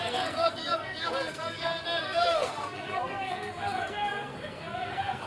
Greenmarket, Athina, Grecja - (527) BI Greenmarket on Saturday